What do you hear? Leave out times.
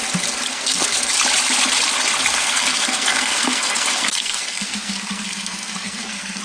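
Water running and trickling over rocks from a small spring spout as a metal cooking pot is held in the flow.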